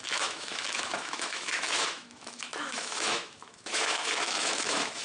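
Yellow padded mailing envelope being torn open and crumpled by hand: irregular ripping and crinkling of the paper, with a couple of brief pauses and the sharpest rips about one and a half and three seconds in.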